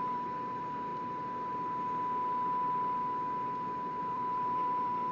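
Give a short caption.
Steady, pure audio test tone from a signal generator's modulated 455 kHz IF signal, coming out of a 1940s Warwick Troubador tube radio's speaker during IF alignment; its loudness dips and swells a little as the set is peaked.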